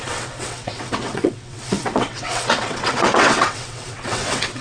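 Rummaging through a cardboard shipping box of packaged fishing tackle: irregular rustling and crinkling of plastic packets against cardboard, with a few sharper crackles in the middle.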